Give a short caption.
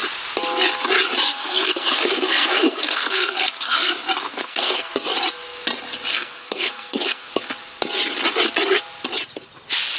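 Pork trotters sizzling as they fry in a pan, with the repeated scrape and clatter of stirring.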